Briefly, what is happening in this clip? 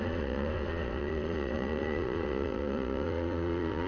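Race car engine running at speed. It is loud and continuous, its pitch drifting gently up and down.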